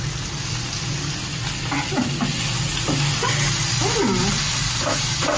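Beef curry pieces with tomato and onion sizzling in a hot frying pan, stirred with a wooden spatula.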